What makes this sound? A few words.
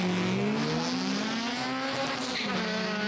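race car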